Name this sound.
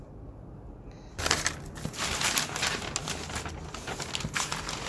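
paper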